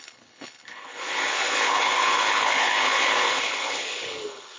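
Corded jigsaw starting about a second in and cutting through 3/4-inch plywood, then released near the end, its motor winding down with a falling pitch.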